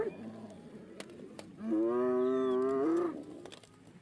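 A large animal's long mooing calls. One call cuts off just after the start, and a second comes about two seconds in and lasts about a second and a half. Each holds a steady pitch, then rises at its end.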